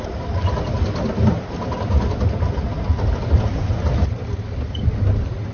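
Vehicle engine running with a steady low rumble from the ride, heard from on board.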